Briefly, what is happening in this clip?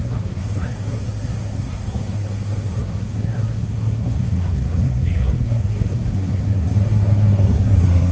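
Low, steady rumble of a vehicle engine running, with faint voices in the background.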